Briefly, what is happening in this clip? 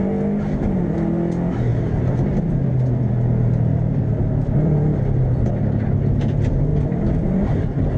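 Subaru Legacy RS Group A's 2.0-litre turbocharged flat-four boxer engine under hard driving, heard from inside the cockpit: the revs climb and drop back again and again with gear changes and lifts off the throttle.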